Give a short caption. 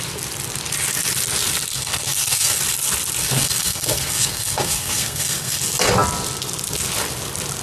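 Fried rice and beaten egg sizzling in a hot wok, stirred and turned with a spatula that scrapes across the pan again and again.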